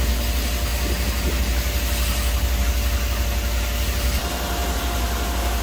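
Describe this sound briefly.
Motorboat engine running under way: a steady hum over a heavy low rumble and the rush of water from the wake.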